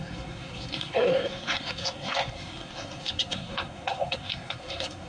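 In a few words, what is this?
spoon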